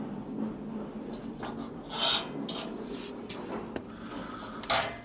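Rustling and rubbing handling noise, with louder scraping swishes about two, three and five seconds in.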